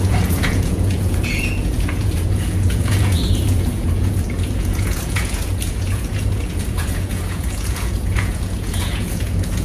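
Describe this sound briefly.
Many mice scrabbling over a wire-mesh cage trap and a tiled floor: dense scattered ticking of claws on wire, with a few short high squeaks, over a steady low hum.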